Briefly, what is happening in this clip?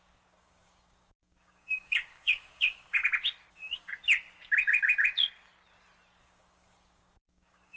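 Birdsong.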